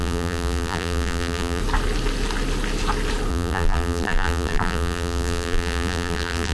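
Wooden chopsticks mixing instant noodles with chili sauce in a bowl: soft wet stirring with light clicks against the bowl, a handful close together about three and a half seconds in, over a steady low hum.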